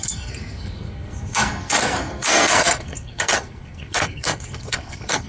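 Small steel bar clamps being released from a wooden handle and set down on a steel-mesh trailer deck: a few short scraping rattles, the loudest about two seconds in, then a run of sharp clicks and clanks.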